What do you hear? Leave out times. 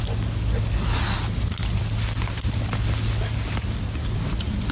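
Dogs trotting along a grassy dirt footpath, with faint footsteps, scuffs and rustling and a few short breathy sounds of dogs panting.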